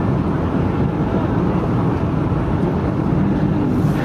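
Fire truck's diesel engine running steadily, a loud low rumble, with a short hiss near the end.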